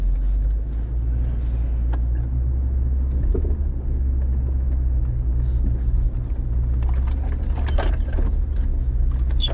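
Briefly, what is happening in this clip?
Jeep Gladiator Rubicon driving on a rough off-road trail: a steady low engine and drivetrain rumble.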